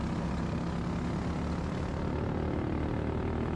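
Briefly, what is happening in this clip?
Racing kart engine running hard, heard close up from on board.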